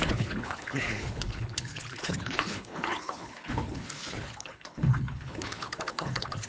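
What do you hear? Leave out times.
Water slapping and sloshing against the stern of a small boat, with wind buffeting the microphone in uneven gusts and a few small knocks.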